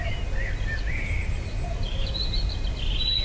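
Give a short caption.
Birds chirping and trilling over a steady low rumble of outdoor background noise.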